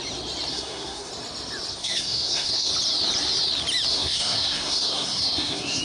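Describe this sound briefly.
A flock of coots calling at once.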